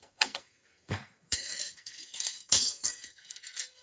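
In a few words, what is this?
hand tool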